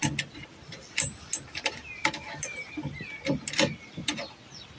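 Irregular sharp metallic clicks and taps as a scope mount is unscrewed and worked loose from a crossbow's rail, the loudest about a second in with a brief high ring.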